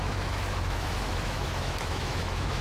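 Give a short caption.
Mini Cooper S Countryman ALL4 driving slowly on a leaf-covered dirt track: a steady low engine hum under a hiss of tyre and outdoor noise.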